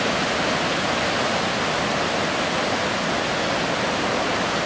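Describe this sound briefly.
Heavy storm surf breaking continuously: a steady, even rush of noise with no letup.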